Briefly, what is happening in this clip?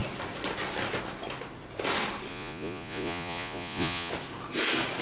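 Close-miked mukbang eating and mouth sounds from a man eating spicy noodles.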